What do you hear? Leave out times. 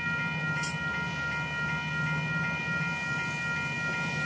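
Freight cars of a slow train rolling through a street grade crossing: a steady rumble with wheel clatter. The crossing's warning bell rings steadily over it.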